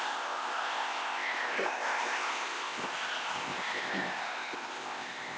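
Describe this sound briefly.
Steady wind rushing through the trees and buffeting the microphone, a loud even hiss with no clear engine note above it.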